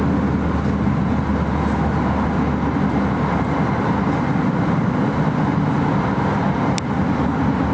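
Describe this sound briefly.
Steady low rumble and rush of an E5 series Shinkansen running, heard inside the passenger cabin. A few faint clicks sound over it.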